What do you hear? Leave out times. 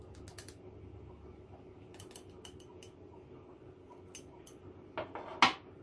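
Light clicks and taps of chopsticks against a ceramic sauce bowl and plate while sauce is poured.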